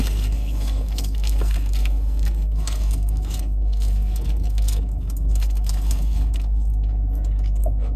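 A person chewing fast food close to the microphone, with crunchy mouth clicks that thin out after about five seconds, over a steady low rumble inside the car.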